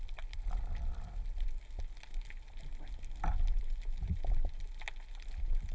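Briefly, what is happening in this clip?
Water noise recorded underwater while a diver swims: a steady low muffled rumble.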